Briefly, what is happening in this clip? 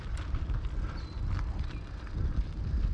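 A Raleigh Redux bicycle riding on the road.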